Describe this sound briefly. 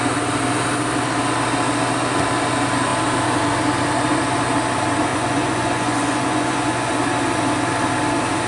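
Steady low hum and hiss in a kitchen, with a pan of sauce boiling on the stove on high heat.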